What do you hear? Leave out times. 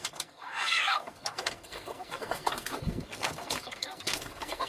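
Chickens clucking, with loud bursts of calls several times over a steady high chirping, and a couple of low thumps.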